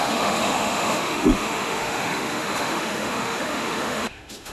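Butane canister blowtorch burning with a steady hiss as its flame heats the copper pipes of an air conditioner's outdoor unit. There is a single short knock about one and a half seconds in, and the hiss cuts off abruptly near the end.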